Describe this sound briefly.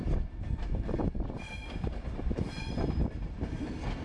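Virgin Pendolino passenger train rolling slowly past.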